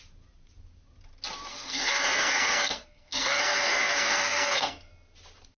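Cordless drill spinning an old angle grinder's gear head and the wheel fixed to it, run twice for a second or so each with a short break between. Both runs are a steady whirring hiss with a constant whine.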